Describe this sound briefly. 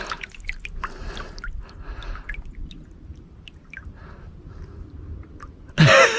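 Soft trickling and sloshing of shallow lake water as hands hold and move a tired bass underwater to revive it.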